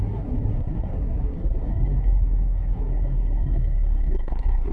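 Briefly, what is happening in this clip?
Steady loud rumble of a car's engine and tyres, heard from inside the car.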